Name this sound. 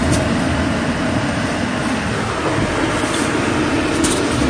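car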